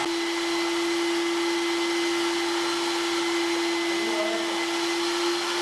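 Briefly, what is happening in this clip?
Wet/dry shop vacuum running steadily, its motor giving an even hum with a constant pitch, as its floor squeegee nozzle sucks up standing sewage floodwater from a hardwood floor.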